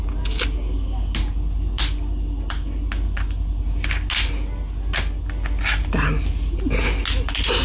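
Irregular sharp clicks close to the microphone, roughly two a second, over a low steady hum, with a faint voice briefly near the end.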